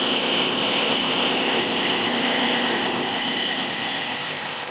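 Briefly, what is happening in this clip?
Briggs & Stratton engine of a walk-behind rotary lawn mower running at a steady speed while mowing.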